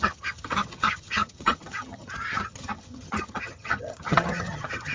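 Ducks quacking over and over, many short calls in quick succession, with a lower call about four seconds in.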